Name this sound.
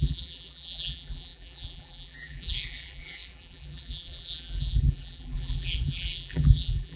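birds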